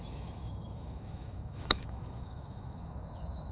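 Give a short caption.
A 7-iron striking a golf ball on short chip shots.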